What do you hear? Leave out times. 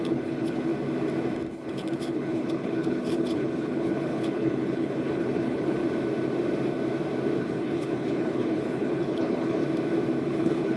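Cabin noise inside a Boeing 737-800 taxiing on the ground: its wing-mounted CFM56-7B turbofans running at idle, a steady low hum with a few light ticks.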